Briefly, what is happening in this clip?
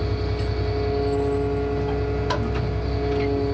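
Fishing trawler's deck machinery: the steady drone of the engine and the trawl winch, with several held whining tones on top.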